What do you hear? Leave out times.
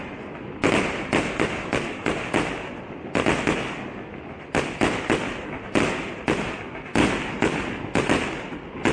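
Fireworks display.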